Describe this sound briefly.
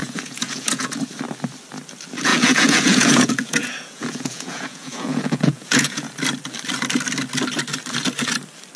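Dry wooden poles being handled and laid onto a pole frame.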